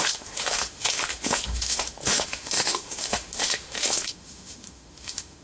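Bare feet treading thick wet mud, working it into a brick mix: irregular squelches several times a second that stop about four seconds in, leaving only faint soft sounds.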